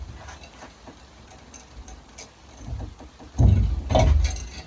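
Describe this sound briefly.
Skinning noises: scattered light clicks and rustling as a raccoon hung from a metal gambrel on a chain is handled and cut with a knife.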